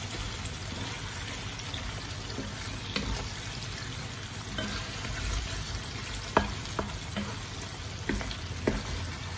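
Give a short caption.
Thick chili-paste sauce sizzling in a non-stick wok as fried chicken pieces are stirred and turned through it with a wooden spatula, with scattered light clicks and knocks of the spatula against the pan.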